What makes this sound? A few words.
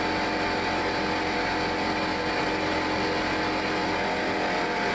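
machine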